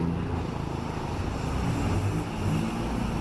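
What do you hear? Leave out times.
Heavy rain falling with cars driving past on a wet road.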